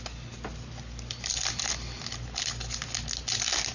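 Foil wrapper of a Yu-Gi-Oh! Toon Chaos booster pack crinkling and tearing as it is ripped open by hand, in clusters of short crackles starting about one and a half seconds in.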